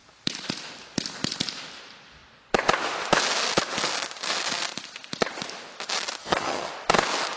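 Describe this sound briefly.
Multi-shot consumer firework cake firing: a long run of sharp launch and burst reports with dense crackling between them.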